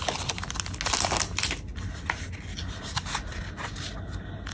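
Clear plastic packaging sleeve crinkling as a small pad of paper is pulled out of it. The crinkling is densest in the first two seconds, then gives way to faint rustles and a few light ticks of paper being handled.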